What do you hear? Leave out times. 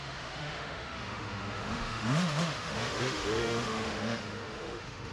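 Youth dirt bike engines racing past one after another, their pitch rising and falling over and over as the riders rev up and shift.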